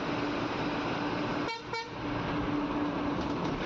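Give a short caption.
A bus under way, heard from inside the driver's cab: engine and road noise with a steady, even hum held throughout.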